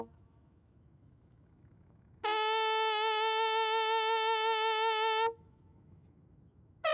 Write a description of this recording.
One young guy playing bugle befor his rehearsal with his military band. Very close recording.